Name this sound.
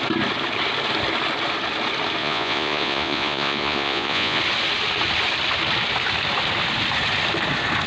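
gushing water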